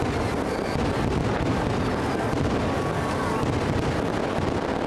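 Dense fireworks barrage: many aerial shells bursting in quick succession, their reports running together into one loud, continuous din.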